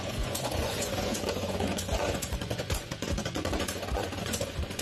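Two plastic Beyblade Burst spinning tops, left-spin Geist Fafnir against a right-spin opponent, whirring and clattering in a plastic stadium, with rapid irregular clicks and knocks as they strike each other and the stadium walls.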